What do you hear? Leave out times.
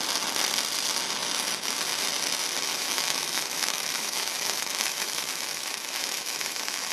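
Gasless flux-core wire welding with a modified Harbor Freight 90 amp flux core welder: the arc crackles and spits steadily as a bead is laid on steel angle iron.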